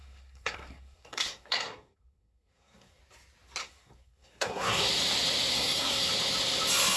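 A few short knocks and scrapes of wooden boards being handled. About four and a half seconds in, a table saw starts running with a loud steady noise, which grows brighter near the end as it cuts a board.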